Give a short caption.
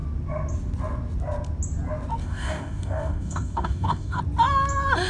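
A puppy whining and yipping: a string of short, high squeaks.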